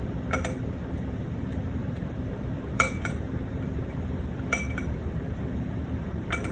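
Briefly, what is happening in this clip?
CNC machine drawing with a paint pen, running with a steady low hum.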